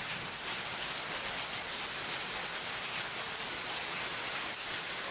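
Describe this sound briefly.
Heavy rain pouring down in a steady hiss.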